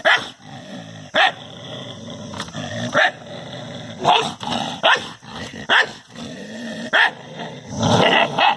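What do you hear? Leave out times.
A dog barking.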